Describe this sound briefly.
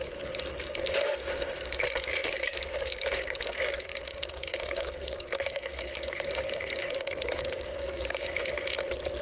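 Hardtail mountain bike riding a rough dirt singletrack, a steady clatter of rattles and knocks from the bike over the bumps along with tyre noise on dirt and gravel, and a low wind rumble underneath.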